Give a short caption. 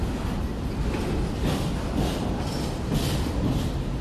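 Freight train of open wagons rolling past behind an electric locomotive: a steady heavy rumble of wheels on rails, growing louder early on.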